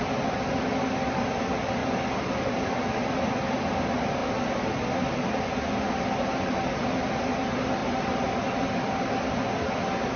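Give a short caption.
Steady hum of a ventilation fan, with a faint steady tone running through it.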